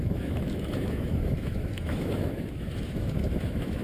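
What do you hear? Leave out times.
Mountain bike riding fast down a dirt singletrack: continuous rumble of wind on the helmet camera's microphone and tyres on the trail, with scattered clicks and rattles from the bike over bumps.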